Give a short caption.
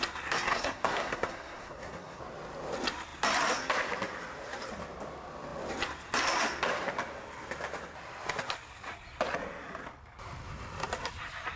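Skateboard wheels rolling on concrete, broken by repeated sharp cracks of tail pops and landings and the scrape of the board sliding on metal handrails and concrete ledges, over several tricks in a row.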